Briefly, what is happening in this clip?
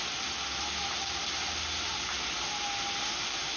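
Corned beef hash frying in a skillet on high heat: a steady sizzle with faint scattered crackles.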